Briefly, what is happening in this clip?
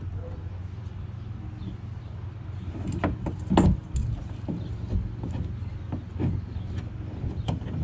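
Scattered knocks and clicks of hands handling a kayak seat's straps and fittings against the plastic kayak hull, over a steady low rumble.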